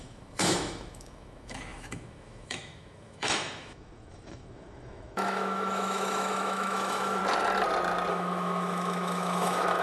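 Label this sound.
drill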